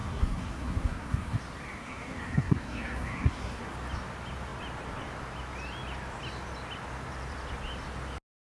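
Outdoor park ambience: small birds chirping in short calls over a steady background hiss, with a few low thumps in the first few seconds. The sound cuts off to silence near the end.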